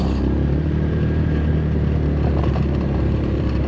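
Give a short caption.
A motor vehicle's engine running steadily.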